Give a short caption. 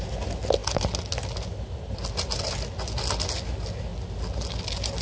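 A small pet rodent digging and burrowing through wood-shaving bedding: soft rustling and crinkling of the shavings.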